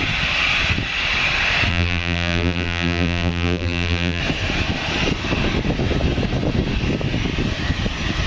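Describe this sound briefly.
Airbus A320 turbofan engines at taxi power as the airliner taxis and turns, a steady whine.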